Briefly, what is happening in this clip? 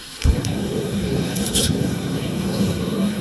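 A small gas canister camping stove being lit.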